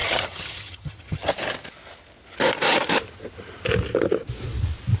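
Birch bark being peeled and ripped from a log, a series of short tearing and scraping strokes, the loudest about two and a half seconds in.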